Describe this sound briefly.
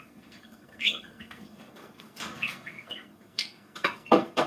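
Pet budgerigars (parakeets) chirping and chattering in short, sharp calls, with a few quick clicks or knocks among them.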